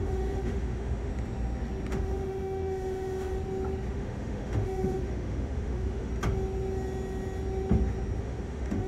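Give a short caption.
The electric four-way tool post on a CNC lathe indexing.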